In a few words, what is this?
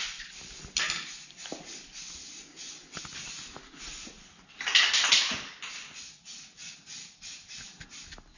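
spray paint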